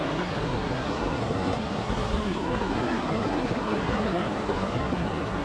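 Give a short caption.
Ocean surf breaking and washing up over shallow sand in a steady wash, with wind rumbling on the microphone.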